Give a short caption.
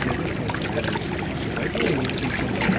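Choppy lake water lapping and gurgling against shoreline rocks, with an irregular splash now and then.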